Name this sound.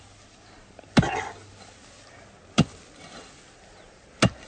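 pick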